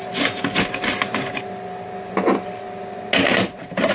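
A hand tool clicking and clattering on a bolt as a carbon fibre part is bolted down into its fixture, with light scattered clicks at first and a loud burst of clatter about three seconds in. A steady machine hum runs underneath.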